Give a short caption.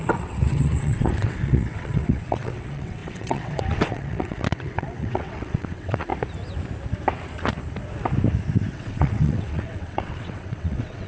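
Footsteps on a dirt path, with many short scuffs and clicks from walking with a handheld camera.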